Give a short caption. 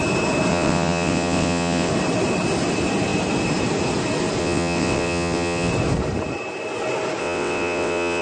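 Airliner jet noise on an airport apron: a steady, loud whine with a constant high tone over a broad rush.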